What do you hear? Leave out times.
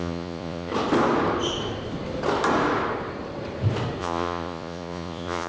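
A squash rally.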